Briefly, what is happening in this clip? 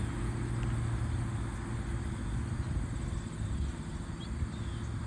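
Outdoor background: wind rumbling on the microphone over a steady hiss.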